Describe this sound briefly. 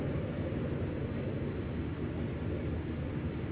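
Vehicle engine and road noise heard from inside the cab while driving: a steady low drone and rumble.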